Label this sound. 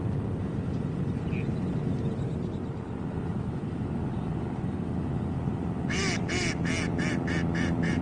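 engine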